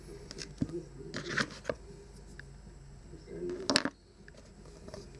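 Rustling and light tapping of iPhone accessory packaging handled and set down on a wooden table, with a few short clicks and a louder rustle about three and a half seconds in.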